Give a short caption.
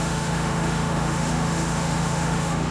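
Gas pressure washer's small engine running steadily, with the hiss of the water jet spraying the mower deck.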